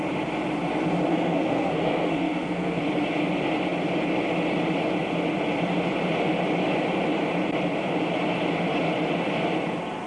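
Ring of gas burners flaming around a steel locomotive driver tire, a steady rushing noise, heating the tire so it expands for shrink-fitting onto the wheel center. The noise drops a little near the end.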